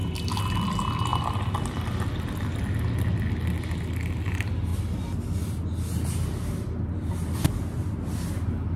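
Milk tea poured from a steel saucepan into a ceramic cup for about five seconds, the pitch of the filling cup rising as it fills. A single sharp knock about seven seconds in, over a steady low hum.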